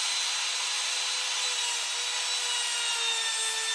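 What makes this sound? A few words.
router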